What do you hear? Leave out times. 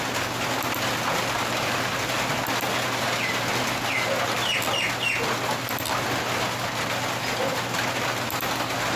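Birds calling in the background over a steady low room hum.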